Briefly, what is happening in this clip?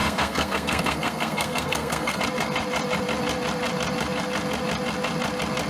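Toy washing machine's small electric motor starts abruptly and runs with a steady whine as the drum spins a load thick with suds, a sudslock spin.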